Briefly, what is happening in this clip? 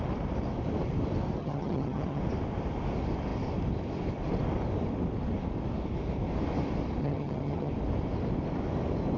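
Wind buffeting the microphone of an action camera carried by a skier moving fast downhill: a loud, steady rushing noise.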